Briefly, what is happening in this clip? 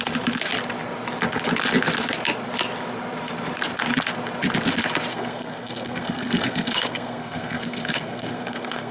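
Kitchen knife cutting corn kernels off the cob into a plastic bowl: irregular scraping strokes down the cob and sharp clicks of kernels and blade against the bowl.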